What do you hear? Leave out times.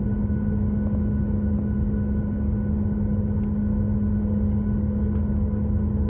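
Steady cabin drone of a Boeing 737-8 MAX taxiing, its CFM LEAP-1B engines at idle giving a constant low hum over the rumble of the aircraft rolling along the taxiway.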